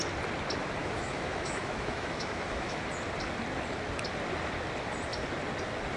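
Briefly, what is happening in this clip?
Steady rush of a river's current running over shallow riffles, with small birds giving short, high chirps scattered throughout.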